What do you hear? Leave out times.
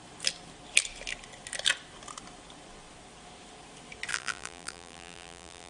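Eggs being cracked by hand over a glass mixing bowl: a few scattered soft clicks and taps of eggshell breaking and touching the glass.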